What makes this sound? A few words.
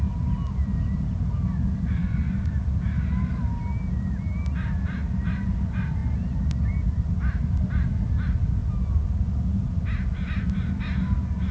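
eagle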